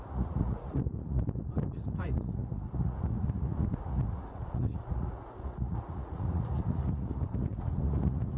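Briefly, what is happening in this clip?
Wind rumbling on the microphone, a steady low buffeting, with a few light knocks and scrapes from the camera being handled against the trailer's side.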